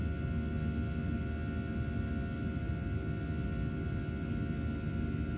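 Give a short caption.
Boeing 737-800's CFM56-7B turbofan engines heard from inside the cabin during the climb after takeoff: a steady loud rumble with several steady whining tones over it.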